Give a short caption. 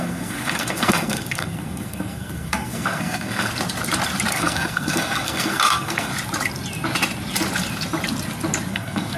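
Hands washing vegetables in water in an aluminium basin: repeated bursts of swishing and splashing as a carrot, an onion and green onions are rubbed and rinsed. A single sharp knock.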